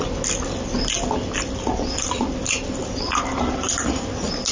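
Close-up mouth sounds of people chewing steamed momos: a string of short, irregular clicks and smacks.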